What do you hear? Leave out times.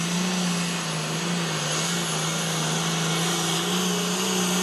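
Case IH hot farm pulling tractor's diesel engine running flat out under load as it drags a weight-transfer sled.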